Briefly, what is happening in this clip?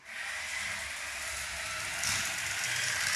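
LEGO 12V train motor carriages whirring steadily as they push a motorless train along plastic 12V track, the wheels running on the rails with an occasional click.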